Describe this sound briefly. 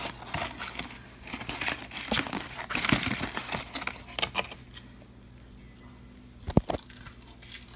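Paper liner and cardboard of a McDonald's nugget box being handled and crinkled, in spells of rustling with a couple of sharp knocks in a quieter middle stretch.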